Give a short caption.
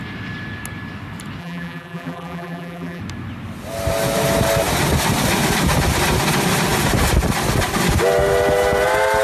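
A steam train runs by at a distance with a low rumble.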